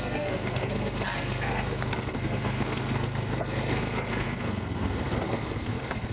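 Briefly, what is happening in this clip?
Polaris Sportsman 500 ATV's single-cylinder four-stroke engine running steadily while the quad is driven along, heard from on board.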